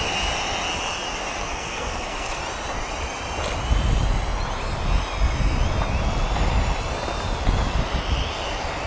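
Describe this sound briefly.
XK X300 quadcopter's motors and propellers whining, the pitch wavering as it flies.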